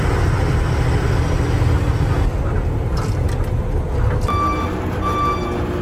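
Six-wheel truck's diesel engine running with a steady low rumble, then, about two-thirds of the way through, its reversing alarm starts beeping evenly, about one and a half beeps a second, as the truck backs into a parking spot.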